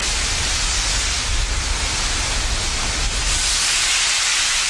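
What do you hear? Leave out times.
DR class 50 two-cylinder 2-10-0 steam locomotive 50 3648 approaching under hard steam, its exhaust beating fast and regularly with dense black smoke from the chimney.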